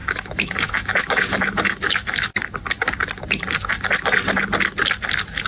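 Kitten suckling at a milk bottle: quick wet sucking and smacking clicks, several a second.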